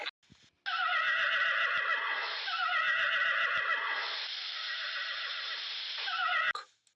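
Horses whinnying: a run of long calls that fall in pitch, starting about half a second in and stopping shortly before the end.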